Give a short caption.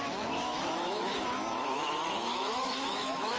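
Several 1:5-scale RC off-road race cars' small two-stroke petrol engines revving up and down together, their pitches overlapping and rising and falling constantly as the cars accelerate and brake around the track.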